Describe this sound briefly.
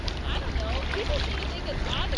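Wind buffeting the microphone with a heavy, uneven rumble, over water slapping and splashing against a kayak as it is paddled through choppy water.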